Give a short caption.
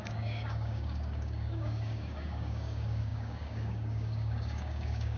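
Outdoor street ambience dominated by a steady low rumble, with faint voices of onlookers above it.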